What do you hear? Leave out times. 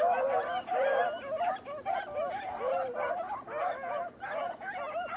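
A pack of beagles baying without a break, many voices overlapping: the hounds in full cry running a rabbit's track.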